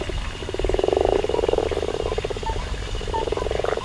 Malton, UK - frogs and toads ...
common frogs and common toads in a garden pond ... xlr sass on tripod to zoom h5 ... unattended time edited extended recording ... bird calls between 17:00 and 22:00 include ... tawny owl ... possible overflying moorhen ... plus the addition of a water pump ... half the pond is now covered with frog spawn ... the goldfish are in for a time of plenty ...